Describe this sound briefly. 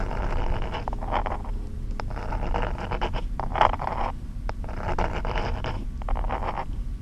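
Fingertips scratching and rubbing on the rubber ears of a binaural dummy-ear microphone, heard right at the ears.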